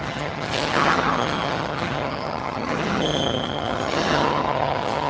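Squash rally: the ball knocking off racket and court walls, with a sharp hit about a second in and short high squeaks of court shoes on the wooden floor around the middle.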